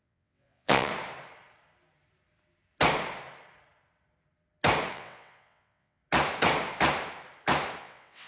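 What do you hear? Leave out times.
Gunfire at an indoor shooting range.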